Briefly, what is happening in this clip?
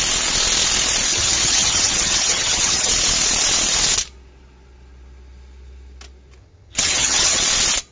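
DeWalt DCF897 3/4-inch brushless cordless impact wrench hammering on a wheel-hub bolt.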